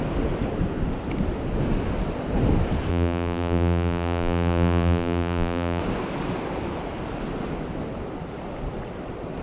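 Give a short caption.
Ocean waves breaking and washing up on a sandy beach, swelling and easing in turn, with wind buffeting the microphone.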